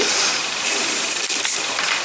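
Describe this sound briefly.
Cotton macrame cord rustling and swishing through the fingers as square knots are tied and pulled tight.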